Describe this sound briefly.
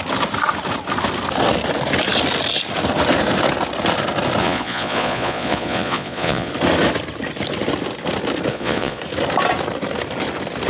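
Dry firewood sticks clattering and rustling as they are pushed and arranged in a clay cooking stove, with a newly lit wood fire crackling irregularly.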